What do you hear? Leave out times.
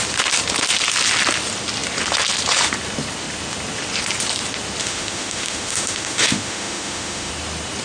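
Hands squeezing and kneading floam slime, a slime packed with small foam beads, giving a run of irregular crinkly crackles and squishes.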